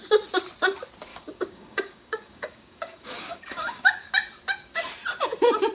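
Two girls laughing in short, repeated bursts with their mouths stuffed full of marshmallows.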